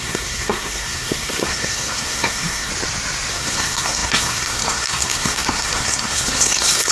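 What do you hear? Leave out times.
Dough cups on steel tumblers deep-frying in hot oil.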